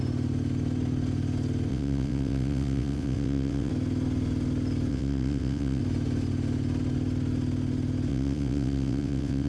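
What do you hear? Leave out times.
KTM motorcycle engine running steadily while riding along at road speed.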